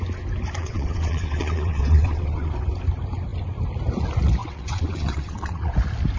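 Wind rumbling on a phone microphone, with small waves faintly lapping and trickling against shoreline rocks.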